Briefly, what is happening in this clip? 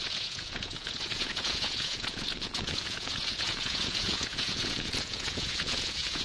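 A bicycle riding over a rough, muddy dirt trail, picked up by a handlebar-mounted phone: a steady rattling hiss of tyres on dirt and a shaking bike, full of small knocks.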